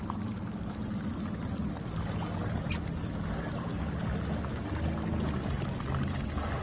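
Yamaha WaveRunner jet ski engine running at low speed as the craft pulls away slowly through shallow water: a steady low hum over a wash of water. A short high beep comes right at the start.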